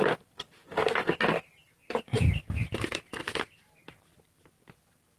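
Paper instruction sheet rustling and crinkling in irregular bursts as it is handled, stopping about three seconds in, followed by a few faint ticks.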